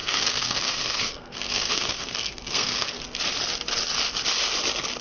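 Clear plastic packaging crinkling and crackling as hands pull and crumple it off a new fishing rod, with a few brief pauses.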